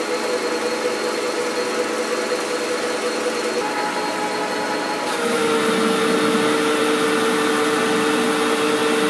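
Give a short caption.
Metal lathe turning a chrome-plated steel bar, its carbide insert taking a roughing cut under flood coolant: a steady machine hum with two steady tones and the noise of the cut.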